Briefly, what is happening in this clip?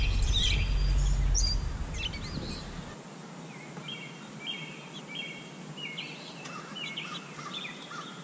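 Small songbirds chirping and singing in short, scattered phrases.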